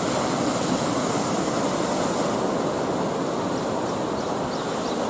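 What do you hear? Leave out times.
Steady rushing noise of sea surf breaking on rocks and sand, with wind on the microphone.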